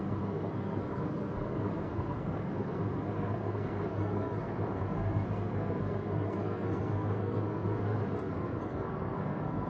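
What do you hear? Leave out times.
Steady road and engine noise inside a moving car's cabin, with a faint steady tone running through it.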